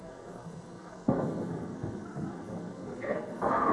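Bowling ball landing on the lane with a thud about a second in and rolling, then crashing into the pins near the end.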